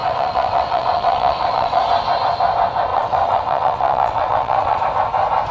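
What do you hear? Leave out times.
Sound decoder of a Broadway Limited Paragon 3 HO-scale Texas & Pacific 2-10-4 steam locomotive playing an even, quick exhaust chuff through the model's small speaker as it runs. There are a few faint ticks.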